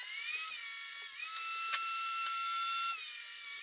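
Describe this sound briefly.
Porter-Cable benchtop thickness planer running in three long runs. Its whine drops in pitch each time a board feeds through and rises again as the board clears. A few short knocks come before it starts.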